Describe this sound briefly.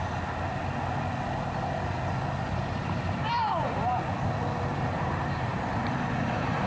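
A vehicle passes by.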